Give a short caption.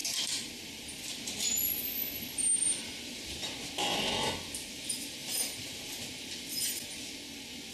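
A person coming through a door and walking up to a piano: a run of small clicks and knocks from the door and footsteps.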